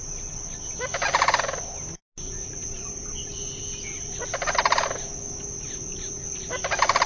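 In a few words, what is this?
crane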